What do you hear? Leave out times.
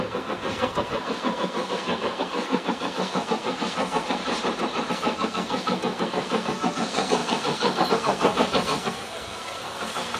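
LSWR M7 class 0-4-4 tank steam locomotive chuffing hard as it pulls its coaches, a fast, even beat of exhaust blasts growing louder as it approaches.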